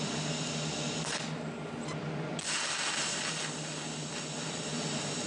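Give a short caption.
TIG welding arc on sheet steel, hissing steadily with a low hum under it as a small hole in a door panel is filled with weld.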